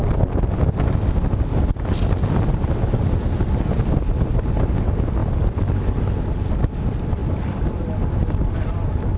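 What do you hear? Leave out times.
Wind buffeting the microphone on a sailing yacht under way, with water rushing along the hull beneath it.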